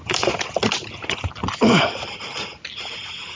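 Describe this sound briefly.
Dry twigs and leaf litter crackling and crunching as they are disturbed while a paddle and a paddleboard are handled.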